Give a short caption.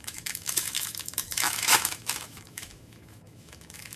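Trading card pack wrappers being torn open and crinkled in irregular bursts, with a few sharp clicks.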